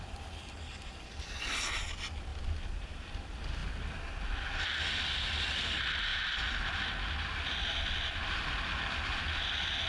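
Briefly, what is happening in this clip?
Skis hissing and scraping over packed snow on a downhill run, swelling and fading with the turns, over a low rumble of wind buffeting a GoPro microphone.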